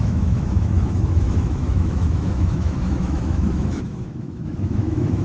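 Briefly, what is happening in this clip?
A long procession of motorcycles riding past, their engines running continuously as one bike follows another.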